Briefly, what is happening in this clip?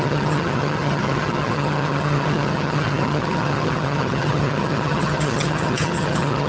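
Steady whir of an electric desk fan running.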